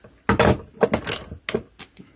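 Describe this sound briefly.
A baseball trading card being slid into a soft plastic sleeve.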